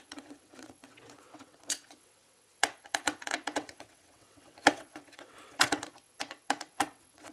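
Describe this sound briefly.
Plastic parts of a Xiaomi Mijia robot vacuum being handled during disassembly: irregular clicks, taps and rattles of the plastic sensor cover and shell.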